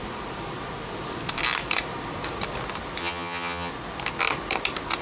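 Cat chewing on a monitor's wire harness: a run of small, irregular clicks and crunches of teeth on plastic-coated wire, with two louder bites about one and a half seconds in and about four seconds in, after a quiet start.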